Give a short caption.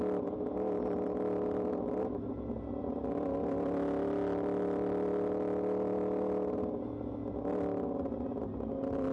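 Yamaha YZF-R1 60th Anniversary Edition's crossplane inline-four running through an Arrow Pro race exhaust under way, mostly at low to moderate revs.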